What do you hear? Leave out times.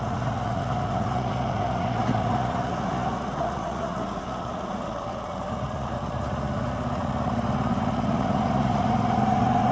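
Motorcycle engine running while riding, its note rising and falling in steps as the throttle opens and closes through the bends, over a steady rush of wind and road noise.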